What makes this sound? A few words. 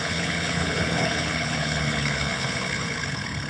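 rock buggy engine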